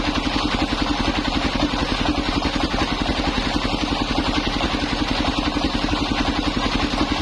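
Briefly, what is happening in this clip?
The stationary engine of a portable circular sawmill running steadily with a fast, even beat, driving a belt-driven circular saw blade that rips old coconut-palm timber.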